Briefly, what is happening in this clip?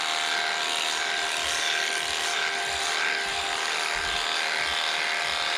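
Electric sheep-shearing handpiece running steadily as it cuts through a sheep's fleece: a continuous machine buzz with several steady tones.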